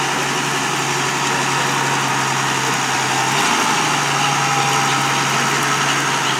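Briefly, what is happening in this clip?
New Holland T6.180 tractor's six-cylinder diesel engine running under load while ploughing.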